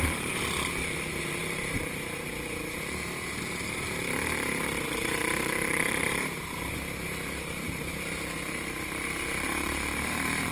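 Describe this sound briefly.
Kawasaki KX125 two-stroke motocross bike running along a dirt trail, heard from on board, its engine note rising and falling as the rider works the throttle.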